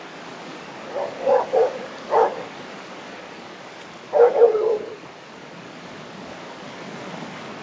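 Dog barking: a quick run of about four short barks one to two seconds in, then another burst of barks about four seconds in, over a steady background hiss.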